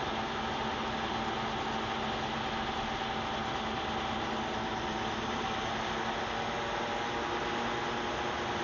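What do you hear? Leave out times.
Diesel engines of heavy earth-moving machinery, an excavator and bulldozers, running steadily under load.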